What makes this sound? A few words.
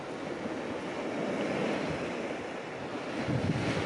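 waves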